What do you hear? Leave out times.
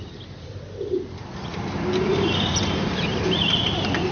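Wild birds chirping and calling, short high chirps over repeated lower calls.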